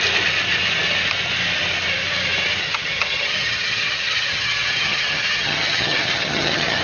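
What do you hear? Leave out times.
Battery-powered TrackMaster toy train engines running on plastic track: a steady whirring gear motor with a high whine and occasional light clicks.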